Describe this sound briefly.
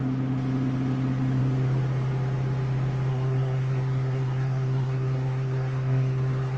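Motorboat engine running at cruising speed: a steady, even drone over a hiss of wind and water.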